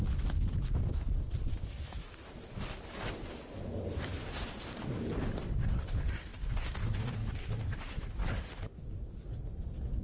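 Rumble and irregular knocks from a camera strapped to a dog's back harness as the dog moves about, with wind buffeting the microphone.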